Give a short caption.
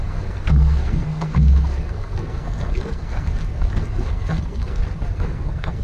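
River water rippling and lapping around a canoe on the move, with low rumbling and a few sharp knocks scattered through.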